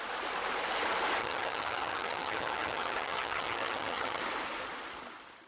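Rushing, splashing water like a small rock waterfall spilling into a pool, fading in, swelling to its loudest about halfway through, and fading out again.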